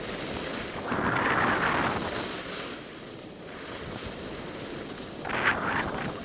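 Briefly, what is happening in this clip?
Wind rushing over the microphone of a camera worn by a downhill skier.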